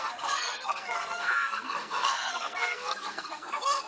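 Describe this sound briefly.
A flock of hens and roosters calling together: many overlapping clucks and cackles, with roosters crowing among them.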